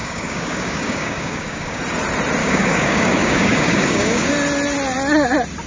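Surf washing onto a pebbly beach, with wind on the microphone; the wash swells in the middle as a wave comes in. About four seconds in, a person gives one long, wavering call lasting about a second.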